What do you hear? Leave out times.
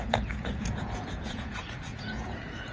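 Knife blade cutting slits into a raw bull leg, with small wet clicks of the blade and hands working the meat.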